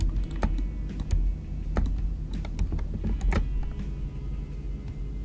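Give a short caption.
Computer keyboard key presses.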